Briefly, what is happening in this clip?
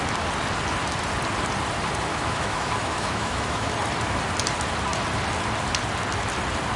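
Sped-up rain recording: a steady hiss of rainfall with many scattered sharp drop ticks.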